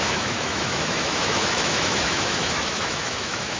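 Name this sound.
rain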